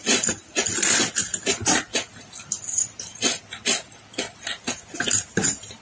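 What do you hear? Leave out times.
Close-up chewing of crispy fried food: a quick, irregular run of short crunches and wet mouth sounds.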